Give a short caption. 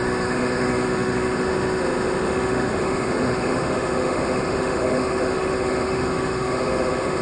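Small two-stroke minibike engine under way.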